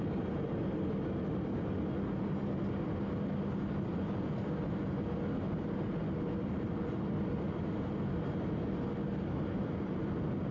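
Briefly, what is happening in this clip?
Airbus A319 cabin noise from a window seat over the wing on approach: the steady rush of the jet engines and airflow.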